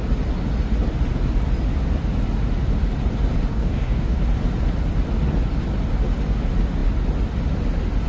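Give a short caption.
Steady low rumble of engine and tyre noise from a vehicle driving at highway speed, heard from inside the cab.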